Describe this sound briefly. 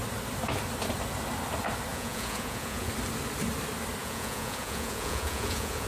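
Many honeybees buzzing steadily around an opened hive, a stirred-up colony. A few sharp knocks break through.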